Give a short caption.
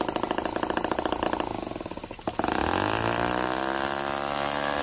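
RETROL MUSA 2.2cc single-cylinder gasoline model engine running steadily.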